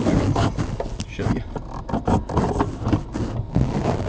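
Irregular scraping, rustling and knocks from hands working in a plastic dash slot, pulling a CB radio's wiring harness out of its mounting pocket, with close handling noise.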